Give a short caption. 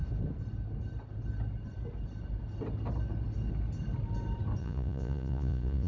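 Narrow-gauge railway carriage rolling slowly along the track with a steady low rumble, broken by a few separate clicks and knocks from the wheels over rail joints and points.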